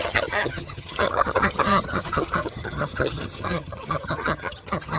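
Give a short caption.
A flock of chickens and ducks calling over one another in many short, overlapping clucks and quacks as they crowd in to eat scattered watermelon rinds.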